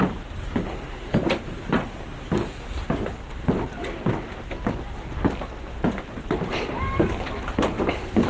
short soundwalk over marina berth
the city, the country & me: august 4, 2012